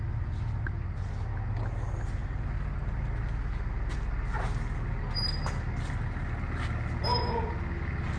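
Old truck's engine idling steadily, with a few faint clicks and a short higher-pitched sound about seven seconds in.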